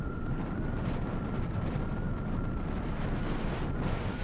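Wind buffeting the microphone over a motorcycle's steady engine rumble, as while riding, with a thin steady whine above it.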